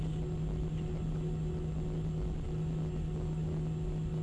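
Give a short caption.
Airbus A319-100 cabin noise while taxiing: the steady drone of the idling jet engines, a strong even hum with a fainter higher hum above it over a constant rumble.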